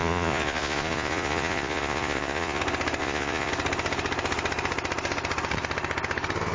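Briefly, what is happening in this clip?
The Burro walkie forklift's small engine runs steadily and works its hydraulics, its speed dipping and rising a few times while the forks lift and extend under a 3,000 lb pallet, at the machine's rated load.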